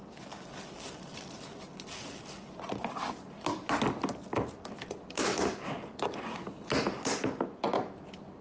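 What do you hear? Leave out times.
Irregular clinks and knocks of a metal fork against glass and of glassware set down on a countertop, as orange slices are forked from a glass dish into a glass bottle.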